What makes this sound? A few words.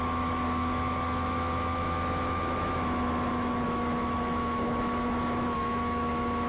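aircraft motor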